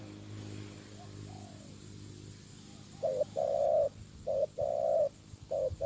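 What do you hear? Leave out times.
Spotted dove cooing.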